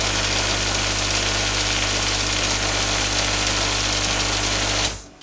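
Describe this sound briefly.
Automatic misting system on a reptile enclosure running.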